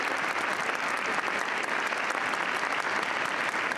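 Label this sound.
applause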